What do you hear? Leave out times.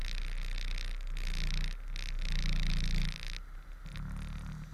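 Heavy truck's diesel engine running at low revs while a B-double is reversed, heard from a camera on the side of the cab.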